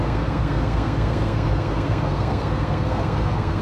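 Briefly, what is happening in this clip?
Heavy diesel engine of a large mobile crane running steadily as a constant low drone.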